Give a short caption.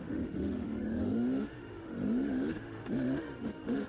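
Dirt bike engine ridden hard, its pitch rising and falling over and over as the throttle is opened and closed.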